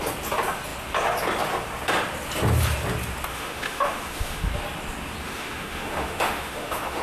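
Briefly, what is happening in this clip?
Scattered clicks, knocks and scrapes of hands and tools working on the plastic body panels of a Honda Click 125i scooter.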